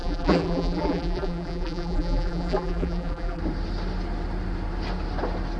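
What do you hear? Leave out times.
Steady low hum inside a passenger train carriage.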